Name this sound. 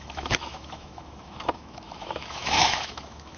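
aerial lift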